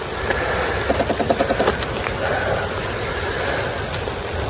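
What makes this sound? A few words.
footsteps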